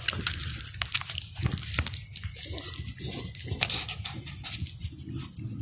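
Small dog making vocal sounds while being petted, with its metal collar tags clicking now and then.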